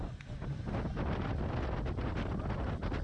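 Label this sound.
roller coaster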